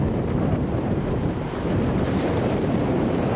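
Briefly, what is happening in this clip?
Wind blowing on the microphone over choppy sea waves washing and lapping, a steady rushing noise.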